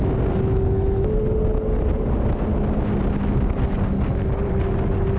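Motorcycle engine running at a steady cruise, its note holding nearly constant, under heavy wind buffeting on an unshielded action-camera microphone.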